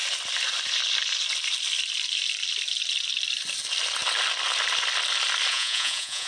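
Chunks of raw potato dropped into hot oil in a kadai, the oil starting to sizzle loudly all at once and then sizzling steadily with fine crackling as the potatoes fry.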